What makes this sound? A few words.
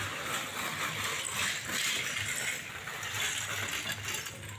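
Lego bricks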